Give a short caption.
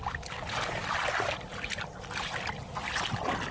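Hands sloshing and splashing through shallow muddy paddy water, an irregular run of small splashes while groping in the mud for fish.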